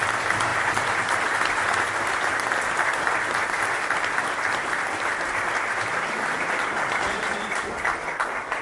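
Audience applauding: many people clapping together in a large room, steady and then dying away near the end.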